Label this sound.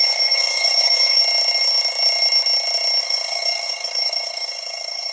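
doorbell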